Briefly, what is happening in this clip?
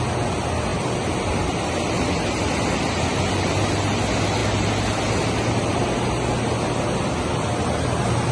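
Steady rush of fast-flowing river water, the stream running high after heavy rain.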